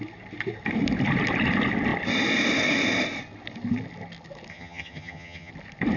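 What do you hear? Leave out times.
Scuba diver breathing through a regulator underwater: rumbling bursts of exhaled bubbles alternating with the brighter hiss of inhaling, several breath cycles with quiet pauses between.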